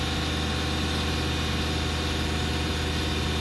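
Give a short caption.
Telehandler's diesel engine running, heard from inside the cab, its note shifting as the boom is worked.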